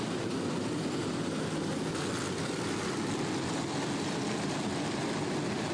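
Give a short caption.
A field of open-wheel dirt modified race cars' V8 engines running together in a steady, continuous drone as the pack circles the track.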